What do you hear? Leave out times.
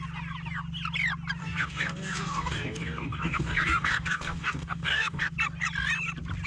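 A crowded flock of white meat chickens squawking and clucking in alarm as they are grabbed by hand and loaded into crates for slaughter, with many sharp knocks and wing flaps among the calls.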